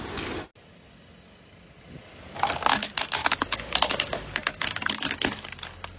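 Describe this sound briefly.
A car tyre crushing objects on asphalt.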